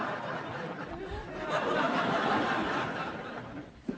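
Studio audience laughing, the laughter swelling again about two seconds in and then dying away near the end.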